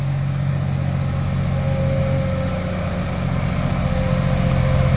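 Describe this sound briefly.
Wheel loader's diesel engine running under load, growing steadily louder as the machine comes closer.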